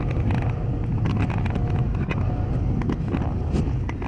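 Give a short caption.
Chain lift of a Rocky Mountain Construction wooden roller coaster: a steady low rumble of the lift chain and drive, with dense rapid clattering of the chain and anti-rollback dogs, with the recording running in reverse.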